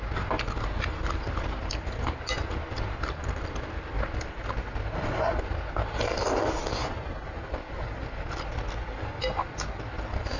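Eating sounds: a metal fork and spoon clicking against a ceramic bowl as instant noodles are lifted, with a sharp click about two seconds in and a short slurp of noodles about six seconds in.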